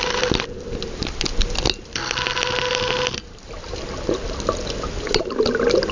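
Sea water swirling and rushing around a camera held underwater, muffled, with a few sharp clicks and knocks on the housing. About two seconds in, a buzz of rapid ticks, about ten a second, lasts roughly a second.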